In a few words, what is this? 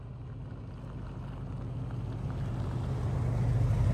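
pickup truck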